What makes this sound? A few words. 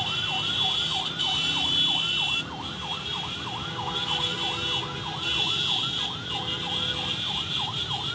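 siren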